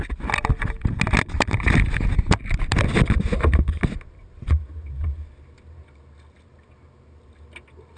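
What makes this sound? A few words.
camera handling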